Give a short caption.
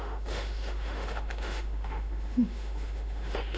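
Gloved hands pull apart a sauce-coated piece of braised meat, making soft, sticky tearing and squishing sounds as a string of small clicks.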